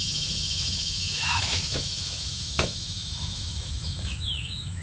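Steady high-pitched chorus of swamp insects, with a thin constant whine on top. A single sharp snap comes about three seconds in.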